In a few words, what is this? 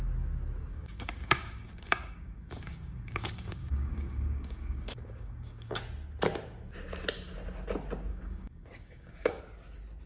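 plastic wrap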